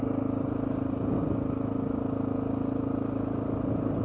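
Honda XR650L's single-cylinder four-stroke engine running at a steady, even pace while the motorcycle cruises along a gravel road, heard from the rider's helmet.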